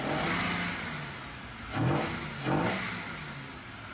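High-compression Toyota 1FZ 4.5-litre straight-six, fed by a Holley Sniper EFI throttle body on a carburettor manifold, running and being revved. It rises and eases at the start, then gives two sharp throttle blips about two seconds in, each falling back toward idle.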